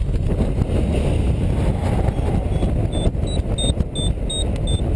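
Airflow rushing over the microphone of a paraglider in flight. From about halfway through, a variometer beeps quickly, about seven short high beeps at roughly three a second, the tone it gives when the glider is climbing in a thermal.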